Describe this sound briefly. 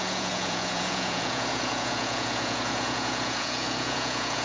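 John Deere 8120 tractor's six-cylinder diesel engine running as the tractor is driven, its pitch rising and falling several times with engine speed.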